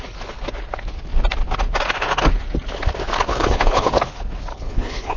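Yellow padded paper mailer rustling and crinkling as it is handled and opened, with many irregular small clicks and taps.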